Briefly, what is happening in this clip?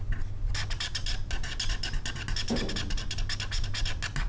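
Stampin' Blends alcohol marker (the light Pumpkin Pie shade) scratching over white cardstock in many quick strokes while colouring in a stamped pumpkin, with a few brief pauses where the tip lifts.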